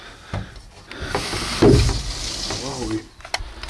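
Camera and gear being handled inside a wooden shooting blind: rubbing, scraping and light knocks against wood. The loudest is a rushing scrape about two seconds in.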